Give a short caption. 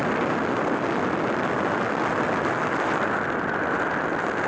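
Car driving at motorway speed, heard from a camera mounted outside the body: steady wind rush over the microphone mixed with road and engine noise.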